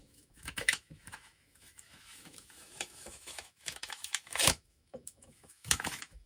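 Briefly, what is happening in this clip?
A handful of short rustles and scrapes as a gloved hand lifts and presses a battery management board's aluminium heat sink against a foam pad on top of the cells.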